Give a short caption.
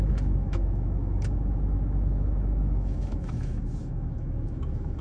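Steady engine and road drone inside a moving car's cabin, with a few faint clicks.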